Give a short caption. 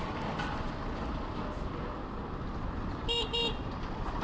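Steady wind and road noise from riding an electric scooter through traffic.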